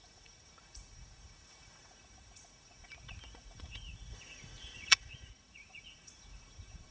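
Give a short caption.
Outdoor rural ambience: scattered faint bird chirps, a steady high insect drone, and intermittent low rumble on the microphone.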